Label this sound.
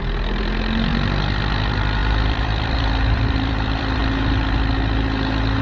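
backhoe engine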